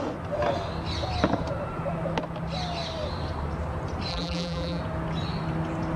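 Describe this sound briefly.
Small birds chirping in the background, with a few sharp clicks and knocks from a glass jar and its lid being handled.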